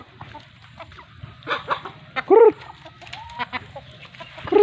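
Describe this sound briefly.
Domestic chickens clucking: a handful of short separate calls.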